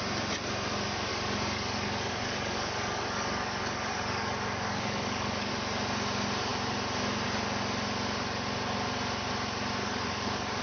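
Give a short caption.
John Deere GT262 garden tractor's engine running steadily at an even speed while the tractor pushes snow with its front blade.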